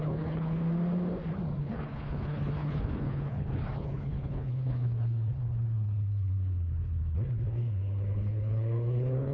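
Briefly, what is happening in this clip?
Motorcycle engine on the throttle up a steep, winding climb, its pitch rising under acceleration and dropping back again and again as the rider works through a series of tight curves.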